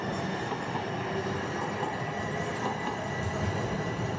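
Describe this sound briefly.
Streetcar running on rails.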